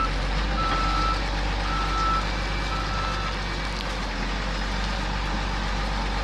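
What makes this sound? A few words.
backup alarm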